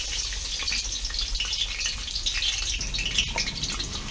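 Amla pulp sizzling and crackling as it fries in hot cow ghee and oil in a thick frying pan: a dense, even patter of fine crackles.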